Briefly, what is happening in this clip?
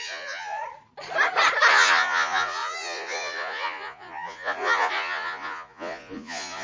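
People laughing.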